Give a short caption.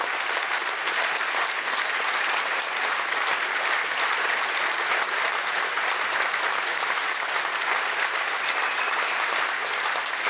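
Audience applauding steadily: a dense, even patter of many people clapping.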